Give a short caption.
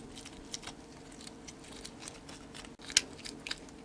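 Close-miked chewing and wet mouth sounds from eating soy-marinated raw stone crab with rice.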